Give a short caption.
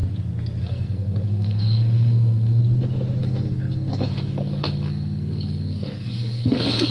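Low steady rumble of a hand handling the phone close to its microphone, with a fine flutter and a few light clicks.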